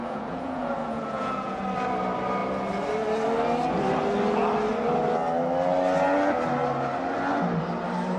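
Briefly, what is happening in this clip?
2014 Formula One cars' 1.6-litre V6 turbo engines running on track, several at once, their notes rising and falling as they change revs.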